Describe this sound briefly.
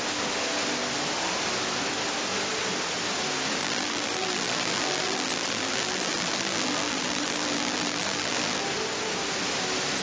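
Artificial themed waterfall pouring steadily into a pool: a loud, even rush of falling water.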